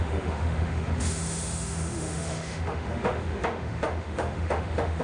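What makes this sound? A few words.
machinery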